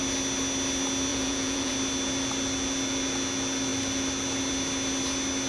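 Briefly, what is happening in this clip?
A steady electrical hum: one constant low tone with a few fainter higher tones over an even hiss, unchanging.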